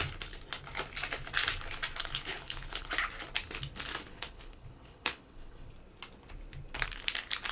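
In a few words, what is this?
foil wrapper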